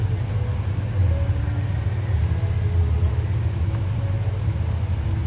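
Steady low rumble of a 4x4 off-road vehicle driving along a dirt trail, its engine running at an even pace.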